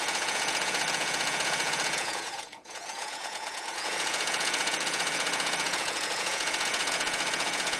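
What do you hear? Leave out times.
Frister & Rossmann 503 electric sewing machine stitching through fabric.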